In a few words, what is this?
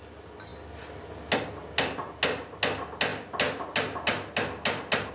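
hammer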